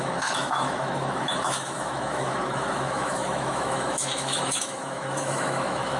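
A spoon clinking lightly against bowls a handful of times, over a steady background hiss and hum.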